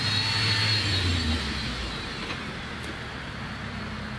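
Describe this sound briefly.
Jeep Wrangler's engine running under load on a dirt hill climb.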